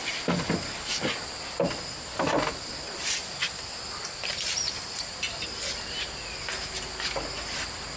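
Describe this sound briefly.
Insects chirring steadily at a high pitch, with scattered sharp knocks and clatters of wooden boards being handled and set down on a wooden bed frame; the knocks are the loudest sounds.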